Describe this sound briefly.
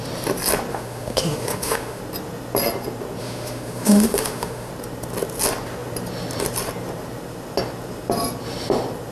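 Chef's knife cutting a green chili pepper on a plastic cutting board.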